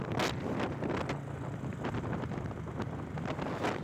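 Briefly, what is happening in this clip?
Motorcycle engine running steadily on the move, with wind rumbling on the microphone and a few sharp knocks from the phone being handled.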